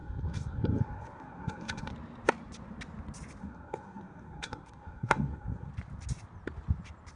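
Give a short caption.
Tennis rally on a hard court.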